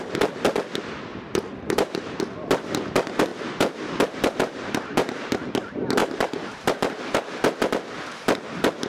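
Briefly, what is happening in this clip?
Aerial fireworks firing in rapid succession.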